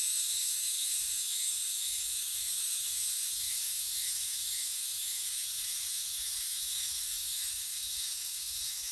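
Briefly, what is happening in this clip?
Wind-up toy: a dozen or so short rasping turns as the key is wound.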